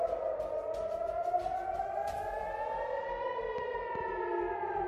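Civil-defence air-raid sirens wailing, at least two of them out of step with each other, each slowly rising and falling in pitch: the alert for an incoming missile attack.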